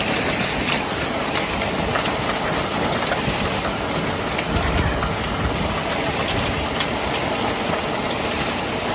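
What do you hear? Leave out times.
Heavy wind-driven rain and hail pelting down in a severe storm: a dense, steady hiss with scattered sharp ticks of hailstones striking. A few low thumps break through.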